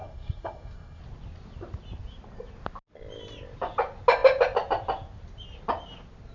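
Chickens clucking while a rooster mounts a hen, with short scattered clucks and then a fast run of loud squawking clucks about halfway through. The sound cuts out completely for a moment just before that run.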